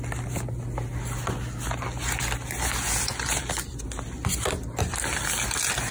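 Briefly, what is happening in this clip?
Cosmetics handled out of a zippered fabric makeup pouch.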